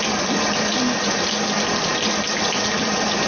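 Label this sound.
running water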